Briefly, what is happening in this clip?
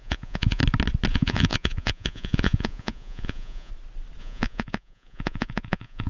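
Mountain bike descending a bumpy grass trail: wind buffeting the microphone as a constant low rumble, with the bike rattling and knocking over the rough ground.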